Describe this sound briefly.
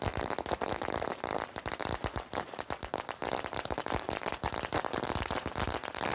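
A Cock brand 10,000-cracker firecracker string going off on the ground in a continuous, dense run of rapid bangs.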